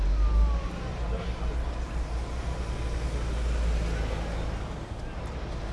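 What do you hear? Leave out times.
Busy street sound.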